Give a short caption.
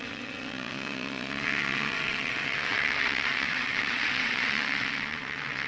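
Yamaha WR250 single-cylinder dirt bike engine heard from a helmet camera, revving up and shifting through the gears as it rides.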